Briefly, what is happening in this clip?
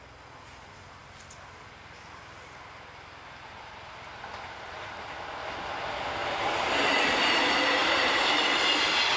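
A regional passenger train passing over a level crossing.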